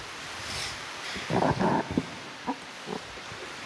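Irregular rustling and bumping handling noise near a microphone, with a few louder rough bursts about a second and a half to two seconds in, as a book is picked up and carried along the altar.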